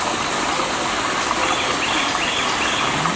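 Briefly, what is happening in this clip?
Steady rush of a running stream.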